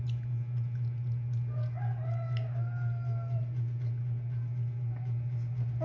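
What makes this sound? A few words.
rooster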